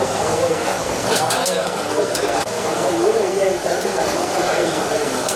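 Overlapping voices of a crowd talking in a hall, with a few sharp clinks of serving utensils about one and a half and two and a half seconds in and again near the end.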